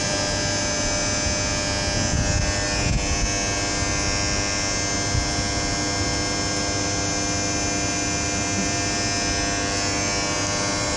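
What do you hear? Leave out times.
Steady electrical hum of a stationary Intercités passenger train's onboard equipment, a mix of many fixed tones.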